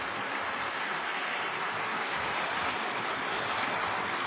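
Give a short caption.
Model train running on metal track: a steady rushing rumble of wheels and motor.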